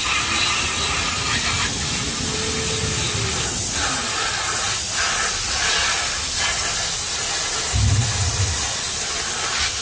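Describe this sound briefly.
Gravity-feed airbrush spraying a light fog coat of thinned enamel paint: a steady hiss of air, run at a high pressure of about 40 psi.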